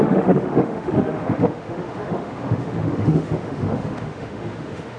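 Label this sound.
thunder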